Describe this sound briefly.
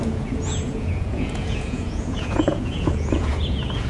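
Several birds chirping and singing in short, quick notes over a steady low rumble. A few dull knocks come as a heavy wooden post is lifted and stood upright in its hole.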